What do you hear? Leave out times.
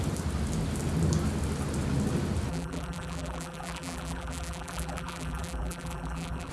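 Rain falling and pattering on a wet concrete roof, many small drop impacts over a steady hiss.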